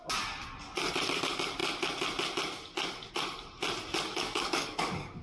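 Airsoft guns firing in rapid strings of sharp snaps, several shots a second, for about four seconds, then a brief lull.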